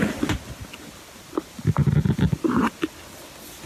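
Fingers pressing and working a small metal latch on an old camera case, giving a few sharp clicks and a quick patch of rattling clicks about two seconds in. The catch stays shut: it is being pushed when it has to be slid open.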